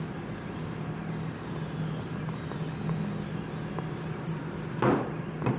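VEX classroom robot's motors running with a steady low hum, then a sharp clunk about four and a half seconds in and a smaller one just after, as the robot's arm releases its canister onto the table.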